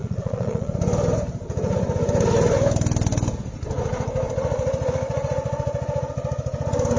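Small engine of a tracked mini crawler vehicle running with a rapid, even putter. It swells around two and a half seconds in, drops briefly about a second later, then holds steady.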